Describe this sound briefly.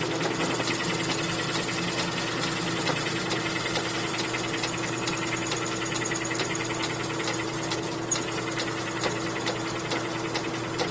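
Small metal lathe running under load, its tool taking an interrupted cut into spinning aluminium round stock to face a flat side: a steady hum with rapid, rhythmic chatter as the tool strikes the work each revolution.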